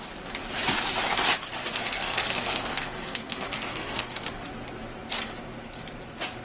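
Crunchy brown paper crinkling and rustling as a cat wriggles underneath it, with a long loud crackle about a second in, then scattered sharp crackles.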